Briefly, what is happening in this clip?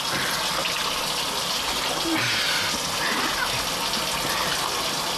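Raw chicken pieces squishing wetly as hands mix them in a bowl, with small irregular squelches and clicks over a steady hiss.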